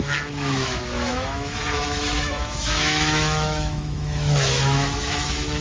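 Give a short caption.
YXZNRC F280 flybarless RC helicopter with dual brushless direct-drive motors flying aerobatics: a motor whine and rotor noise that shift up and down in pitch as it manoeuvres.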